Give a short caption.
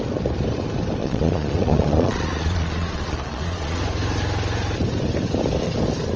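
Motor vehicle driving along a rough dirt track: a steady engine drone mixed with wind and road rumble.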